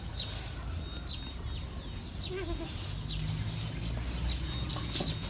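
Bangkaew puppies whimpering and yelping faintly: a run of short, high, falling squeaks and a brief wavering whine about two and a half seconds in.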